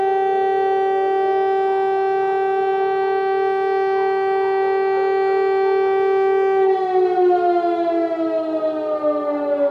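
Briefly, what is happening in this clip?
Outdoor warning siren sounding the fire-brigade call-out alarm.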